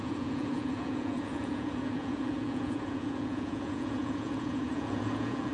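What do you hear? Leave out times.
TU7A narrow-gauge diesel locomotive idling at a standstill, a low, even engine hum.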